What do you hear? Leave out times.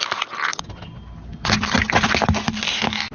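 Hollow plastic egg capsules cracking and snapping under a slowly rolling car tyre: a quick run of sharp cracks, a short lull.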